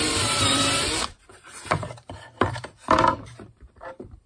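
Cordless drill running for just over a second as it bores a pilot hole for a screw in a wooden board, its motor pitch wavering under load, then stopping. A few sharp knocks and clicks follow, the loudest about three seconds in.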